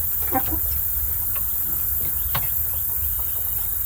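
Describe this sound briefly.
Hens' claws tapping and scratching on a slatted wooden coop ramp as they climb toward the pop door.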